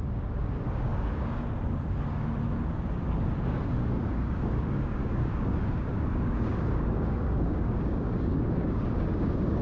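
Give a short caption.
Steady road noise of a car driving: a low, even rumble of tyres on pavement mixed with wind, with no sudden events.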